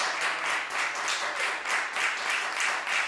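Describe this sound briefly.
Audience applauding.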